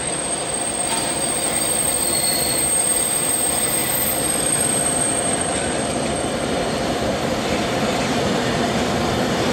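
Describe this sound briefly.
Nohab MY-class diesel locomotive's EMD two-stroke engine working as the locomotive pulls away slowly. It grows louder as it passes close, with faint high wheel squeal over the points.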